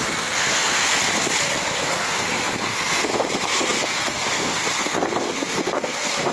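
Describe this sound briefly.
Water rushing and spraying off a Hurricane 5.9 beach catamaran's hull as it sails fast, with wind buffeting the microphone in uneven gusts.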